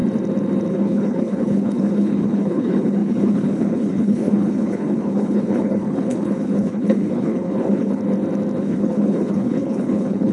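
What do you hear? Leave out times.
Steady cabin noise of a jet airliner descending to land.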